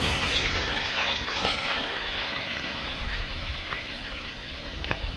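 Trout pieces frying in hot oil: a steady sizzle with a few sharp pops, slowly dying down.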